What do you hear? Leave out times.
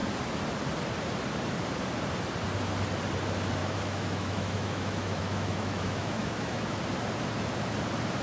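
Fast-flowing mountain stream rushing steadily.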